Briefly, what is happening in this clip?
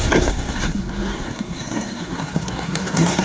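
Footsteps and hard breathing of a man carrying a canoe overturned on his shoulders up a rough portage trail, with scattered small knocks.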